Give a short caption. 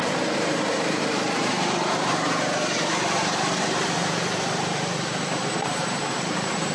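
Steady outdoor background hiss with no clear source.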